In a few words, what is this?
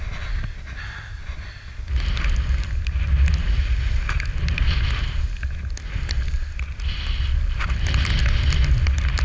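skiing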